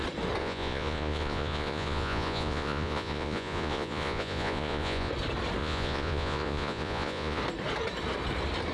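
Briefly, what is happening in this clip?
Loaded covered hopper cars of a grain train rolling past: a steady rumble with the continual clatter of steel wheels on the rails.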